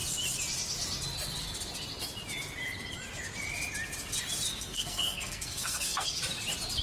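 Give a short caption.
Birds chirping and singing.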